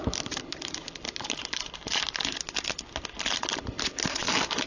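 Foil trading-card pack wrapper crinkling and tearing as it is handled and ripped open, a dense, irregular run of crackles.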